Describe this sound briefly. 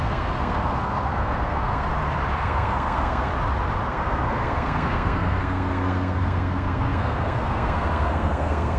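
Steady noise of road traffic on a multi-lane road, with wind on the microphone of a bicycle-mounted action camera.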